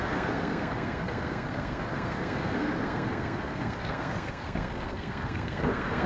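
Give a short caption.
Airflow rushing over the microphone of a camera mounted on a model airplane in flight.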